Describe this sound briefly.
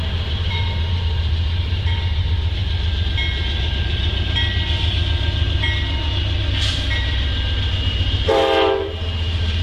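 Diesel locomotive's multi-chime air horn sounding for a grade crossing.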